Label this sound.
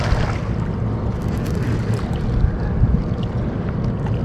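fish splashing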